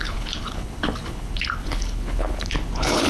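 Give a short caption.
Close-miked eating of crispy fried chicken: steady biting, crunching and chewing with many small crisp crackles.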